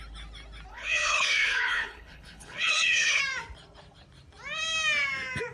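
A wet cat meowing while being washed in a sink: three long, drawn-out meows about two seconds apart, each rising briefly and then sliding down in pitch.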